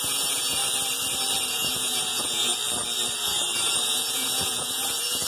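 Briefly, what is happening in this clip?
Angle grinder with a 24-grit carbide disc grinding down a ridge on the face of a rough-sawn wooden board. It runs steadily, with a whine that dips and wavers as the disc is pressed into the wood.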